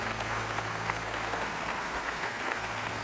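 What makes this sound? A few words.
audience applause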